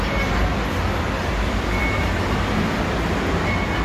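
Steady din of road traffic and station crowd noise in a busy elevated train-station concourse, with a few faint short high beeps.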